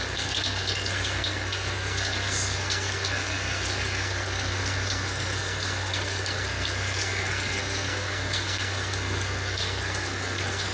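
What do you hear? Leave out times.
Vegetable fritters deep-frying in a wok of hot oil: a steady bubbling sizzle with scattered small crackles and pops, over a steady low hum.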